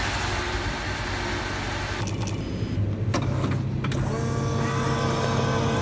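A steady broad hiss of noise, then, a little over one and a half seconds in, a hot-drink vending machine running as it dispenses into paper cups: a steady motor hum with a couple of clicks.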